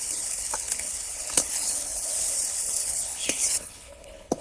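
Oil sizzling in a steel kadai of fried potatoes and flat beans as they are scooped out with a metal spatula, with a few sharp clinks of the spatula on the metal. The sizzling stops about four seconds in, and a quick cluster of clinks follows near the end.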